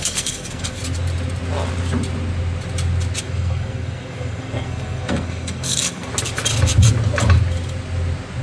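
Hands working at an engine's harmonic balancer fitting timing tape: rustling and light clicks in two spells, the loudest about six and a half seconds in, over a steady low hum.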